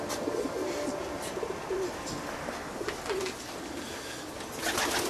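Racing pigeons cooing in their loft, several short low coos one after another, with a brief rustling burst of noise near the end.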